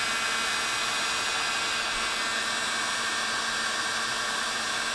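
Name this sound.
heat gun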